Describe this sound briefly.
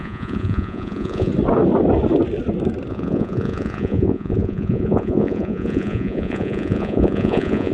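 Small gas engine of a motorized drift trike running and changing pitch as the trike circles and drifts, partly buried under heavy wind noise on the microphone.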